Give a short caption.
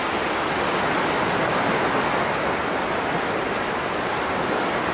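Small surf on a flat sandy beach.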